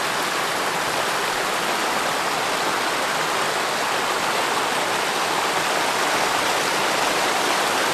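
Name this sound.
stream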